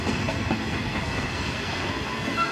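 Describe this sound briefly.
A train rolling past at the line side, its steel wheels clattering over the rails in a steady, unbroken run, with a thin steady whine above the rumble.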